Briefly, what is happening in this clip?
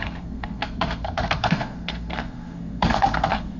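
Typing on a computer keyboard: quick, irregular keystroke clicks in runs.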